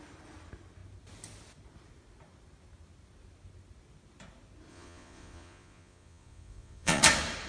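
Dial combination padlock on a metal locker being turned: a few faint clicks from the dial, then, a little before the end, a sudden loud metallic clack as the lock is pulled open.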